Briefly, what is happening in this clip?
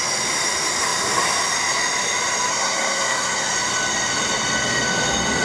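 Southeastern Electrostar electric trains running through the station, with a steady, high-pitched squeal of several tones that holds for most of the time.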